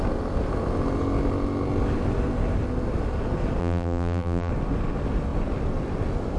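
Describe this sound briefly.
Suzuki V-Strom 250's parallel-twin engine running at a steady cruise under way, its note drifting only slightly, with heavy low wind rush over the microphone.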